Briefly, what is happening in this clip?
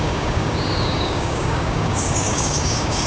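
High, thin songbird chirps in three short quick clusters.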